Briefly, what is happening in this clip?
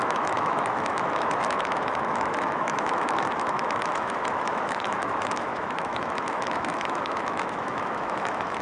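Large fire burning.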